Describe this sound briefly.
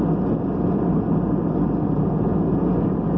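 Steady cabin noise of a passenger jet in cruise flight: the even rush of airflow and jet engines heard from inside the cabin by a window seat.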